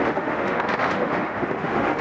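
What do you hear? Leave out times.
Steady wind rush on a helmet camera's microphone while riding a road bike at speed, with a few light clicks and knocks.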